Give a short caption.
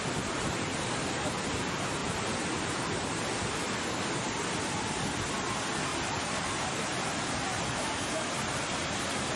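Swollen, muddy river in flood, rushing water making a steady, unbroken noise.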